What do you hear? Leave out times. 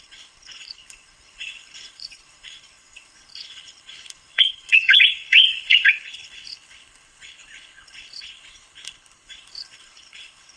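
Common bulbul (Pycnonotus barbatus) singing.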